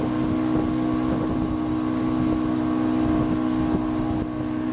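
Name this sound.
boat motor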